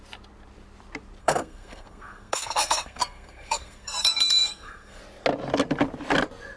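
Ninja blender parts being handled: scattered clicks and clinks of the jug and blade assembly knocking together, sharpest and ringing about two and a half to four and a half seconds in, then a couple of heavier clunks near the end as the jug is set back onto the motor base.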